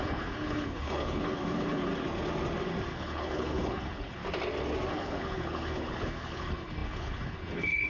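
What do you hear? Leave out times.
Forklift engine running and revving up and down as it moves a load.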